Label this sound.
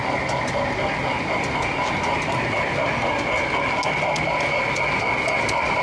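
model train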